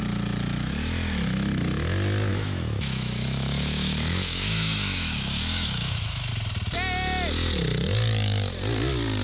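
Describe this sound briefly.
Dirt bike engines revving hard in bursts, the pitch rising and falling over and over, as the bikes labour through a deep mud hole.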